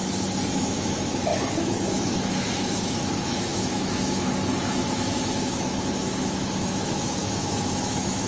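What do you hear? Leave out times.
A strong jet of water from a hose hisses and splashes across a wet tiled floor without a break, over a steady machine hum.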